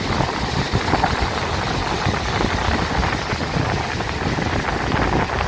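Steady wind noise buffeting the camera's microphone, rumbling in the lows, with the rush of ocean surf breaking on the beach underneath.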